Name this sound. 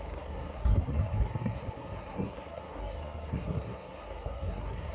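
wind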